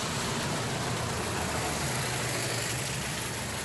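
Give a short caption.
A diesel-hauled train running through a station.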